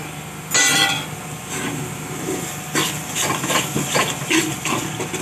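Metal spoon stirring and scraping in a metal cooking pot, in a series of strokes with the loudest about half a second in, over the masala frying in oil. The masala is cooked down with its oil separating, just after dried fenugreek leaves are stirred in.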